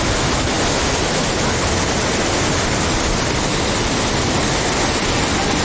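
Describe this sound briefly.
Fast mountain stream rushing over boulders, white water giving a steady, even rush.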